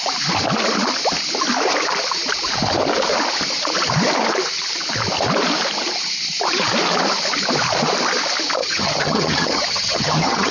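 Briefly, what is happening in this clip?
Kayak paddle strokes dipping and splashing.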